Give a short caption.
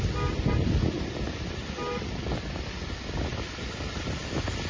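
Steady rushing noise of a car driving on a wet road, from tyres and wind.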